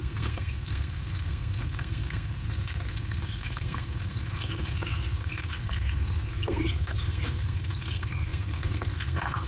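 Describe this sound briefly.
Food frying in a pan with a steady sizzle.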